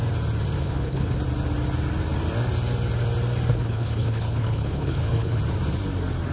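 Ski-Doo Safari snowmobile's two-stroke engine running steadily as the sled travels along a snowy trail, heard from the rider's position with the track and engine noise loud and even. The sound cuts off suddenly just before the end.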